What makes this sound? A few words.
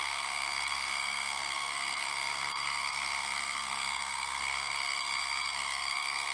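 steam engine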